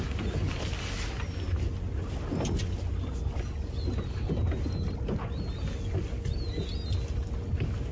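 Small leisure fishing boat rocking on a calm sea: a steady low rumble of water against the hull, with scattered knocks and bumps from the boat's fittings and a few faint short chirps.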